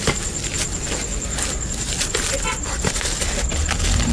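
Taped cardboard parcel being cut open and handled, with scattered sharp clicks and rustling of packaging.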